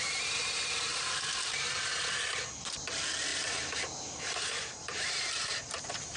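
Battery-powered toy money gun's small electric motor and rubber feed wheel whirring as it shoots paper play-money notes out. There is one long burst of about three seconds, then several shorter ones that start and stop with the trigger.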